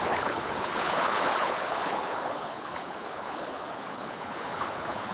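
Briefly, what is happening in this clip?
Ocean surf washing in.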